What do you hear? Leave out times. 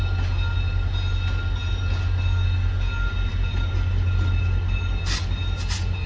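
VIA Rail passenger train pulling out of the station, its cars rolling past with a steady low rumble.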